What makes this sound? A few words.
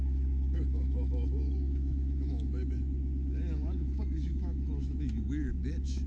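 car engine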